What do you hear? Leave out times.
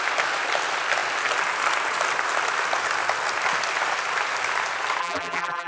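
A large audience of several hundred applauding steadily.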